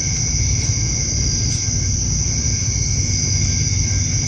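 Steady high-pitched trilling of crickets over a low hum, with a few faint clicks.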